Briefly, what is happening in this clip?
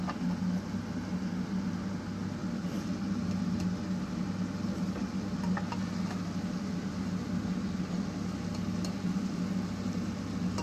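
Chicken frying in oil inside a closed pressure cooker over a lit gas burner: a steady sizzling hiss over a low hum, with a few faint clicks.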